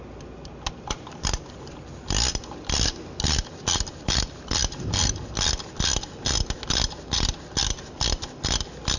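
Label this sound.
ratchet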